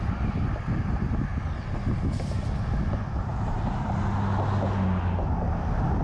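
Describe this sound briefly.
Wind buffeting the microphone of a moving bicycle, with motor vehicles passing on the road.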